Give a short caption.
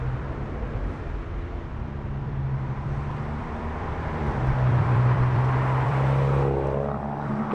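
Several hot hatchbacks accelerating hard past one after another. The engine note climbs and drops back at each gear change, mixed with exhaust noise.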